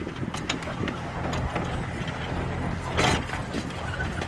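Miniature railway train running along its track: irregular clicks and rattles from the wheels and carriages over a low steady hum from the small locomotive. A brief louder rush of noise comes about three seconds in.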